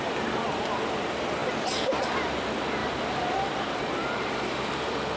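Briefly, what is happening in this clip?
Outdoor crowd ambience: faint, indistinct voices over a steady wash of background noise.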